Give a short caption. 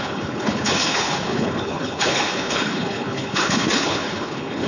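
Stridsvagn 103C's collapsible flotation screen being folded down by hand.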